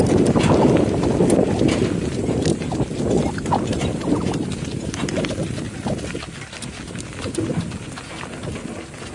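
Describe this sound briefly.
Hooves of a pair of harnessed donkeys clip-clopping on a gravel road, over the crunch and rumble of the cart's wheels on the gravel.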